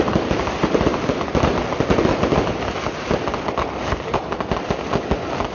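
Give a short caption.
Aerial fireworks going off in a rapid, unbroken stream of bangs and crackles as shells burst overhead.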